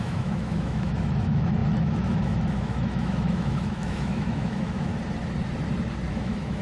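Shallow water rushing and churning around rocks: a steady low rumble with a fainter hiss over it.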